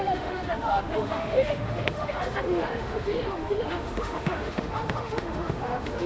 SERGELS TORG, Stockholm, Sweden - Everyday city sounds
People walking on Sergels Square. Elementary school class passes by.
Recorded with Zoom H2n, 2CH setting, deadcat, handheld.
21 February